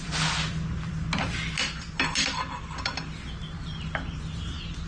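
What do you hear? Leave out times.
Steel tooling on a Di-Acro No. 2 hand bender being handled at the clamp block.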